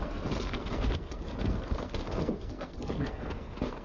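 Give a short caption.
Mountain bike riding down a loose slate and scree track: tyres crunching over stones and the bike rattling in a continuous dense clatter, heard from a camera on the handlebars, with a strong low rumble.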